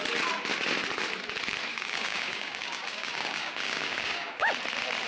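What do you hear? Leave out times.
Ground fireworks in the street crackling and popping rapidly and without a break, loud.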